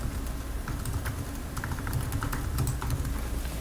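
Typing on a computer keyboard: a quick, irregular run of light key clicks as a web address is typed in.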